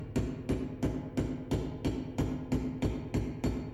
Sound effects > Objects / House appliances
A hammer hammering a nail in distance.